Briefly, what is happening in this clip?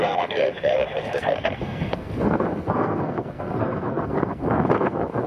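Wind buffeting the microphone over the steady low running of a taxiing Airbus A350-900's Rolls-Royce Trent XWB engines, with indistinct voices at times.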